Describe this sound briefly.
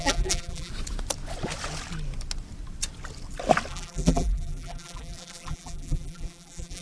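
Handling noises on a bass boat's front deck: scattered light knocks and rustles, over a low steady rumble.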